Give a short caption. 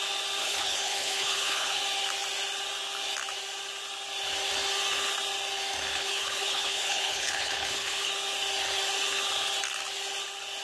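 Electric hand mixer running steadily with a constant motor whine, its beaters whipping all-purpose cream and condensed milk in a glass bowl for a no-churn ice cream base.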